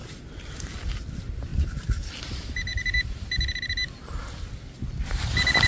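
Handheld metal-detecting pinpointer beeping in short bursts of rapid pulses, about three seconds in, again a second later, and near the end, signalling metal in the soil as the probe nears the target. In between, gloved hands rustle and crumble the loose soil.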